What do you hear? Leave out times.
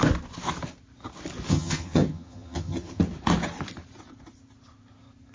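Cardboard shipping box being cut open with a knife, tape and cardboard tearing in a series of short ripping rasps and knocks.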